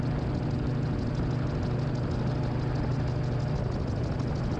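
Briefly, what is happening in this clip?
Titanium gyroplane's engine and pusher propeller running at steady cruise power, an unbroken drone heard from the passenger seat.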